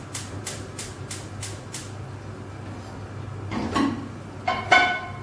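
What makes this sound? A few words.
gas stove igniter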